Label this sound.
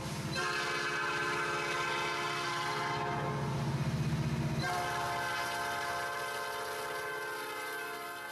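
train horn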